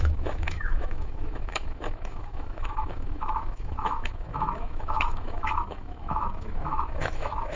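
Close-up chewing and wet mouth clicks from eating biryani by hand, with fingers picking at rice on a plate. From about two and a half seconds in, a short tone repeats in the background about twice a second.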